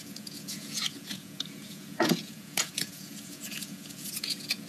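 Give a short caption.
Soft, scattered rustles and light clicks of Pokémon trading cards and foil booster-pack wrappers being handled.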